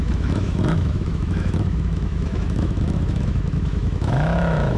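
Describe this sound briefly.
Honda Africa Twin CRF1100 DCT's parallel-twin engine being ridden off-road over a loud low rumble.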